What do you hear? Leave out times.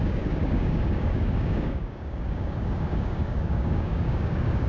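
Steady road and traffic noise from a vehicle driving through city streets, with the rumble of engine and tyres.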